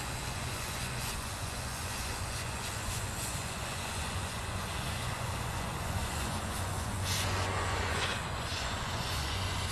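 Oxyacetylene cutting torch cutting through steel plate: a steady hissing rush of the cutting oxygen jet and flame.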